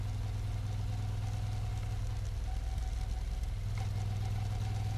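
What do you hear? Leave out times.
Moto Guzzi V7 Special's 853 cc air-cooled transverse V-twin running steadily, a loud, deep engine rumble with no sudden changes in pitch.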